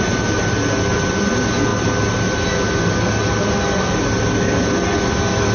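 MECOF M5 Agile bed milling machine running, a steady mechanical hum with a thin, high, steady whine over it.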